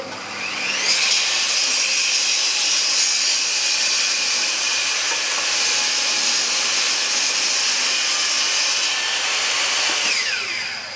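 Benchtop table saw switched on, its motor whining up to speed within about a second, running steadily, then switched off and winding down near the end.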